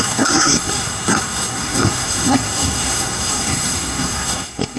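An animal making a series of short grunting calls. The loudest come in the first second, then more every half second or so, and a quick run of shorter ones comes near the end.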